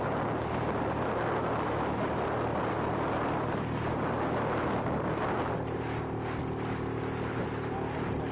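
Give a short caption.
Yamaha outboard motor pushing an inflatable boat at speed, with water rushing past the hull and wind on the microphone.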